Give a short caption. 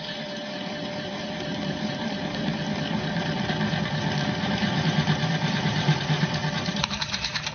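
Floor-standing drill press with a VFD-driven motor, cutting a half-inch hole through 3/8-inch steel plate.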